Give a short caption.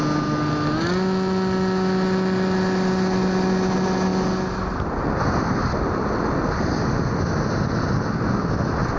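Airflow rushing over the microphone of a camera riding on a Bixler 2 RC plane in flight.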